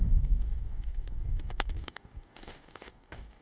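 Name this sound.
campfire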